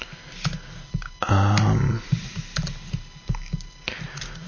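Typing on a computer keyboard: scattered key clicks, with a short voiced hum about one and a half seconds in.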